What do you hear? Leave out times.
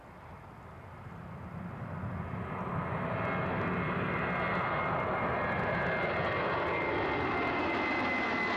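Boeing 747-400's four Rolls-Royce RB211 turbofans at takeoff climb thrust as the jet passes low overhead.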